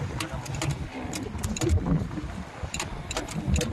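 Rough rumble of wind and sea around a small open fishing boat, with a dozen or so sharp clicks and knocks at irregular intervals, the loudest about one and a half seconds in.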